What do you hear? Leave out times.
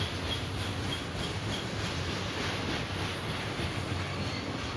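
Double-stack intermodal container train rolling past: steady rumble and clatter of steel wheels on rail.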